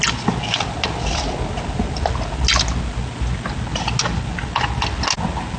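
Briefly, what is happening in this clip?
Close-miked chewing and biting of Dutch apple pie, with scattered short sharp clicks and crackles.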